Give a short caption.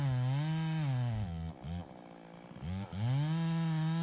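Chainsaw cutting into the trunk of a large dead Douglas fir during felling.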